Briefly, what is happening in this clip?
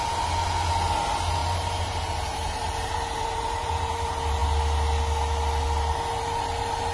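Handheld hair dryer running steadily: a hiss of blown air with a steady motor whine, and a low rumble that comes and goes as the dryer is moved over a cat's fur.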